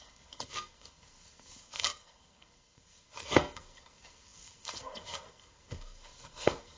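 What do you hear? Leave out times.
Hands kneading crumbly cheese-and-butter pastry dough with an egg yolk in a ceramic bowl: soft pressing and crumbling of the dough with irregular taps and knocks of fingers and dough against the bowl.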